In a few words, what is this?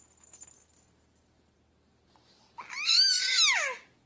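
baby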